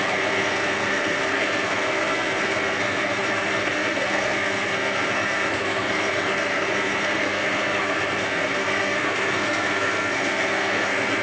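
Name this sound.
metal lathe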